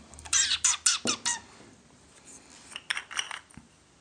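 Plastic scraper card scraping stamping polish across a metal nail-stamping plate, squeaking in a few short strokes about half a second in and again about three seconds in.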